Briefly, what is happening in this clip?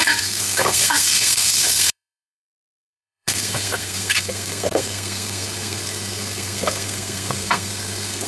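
Onions frying and sizzling in an aluminium kadai while a ladle stirs and scrapes against the metal pan.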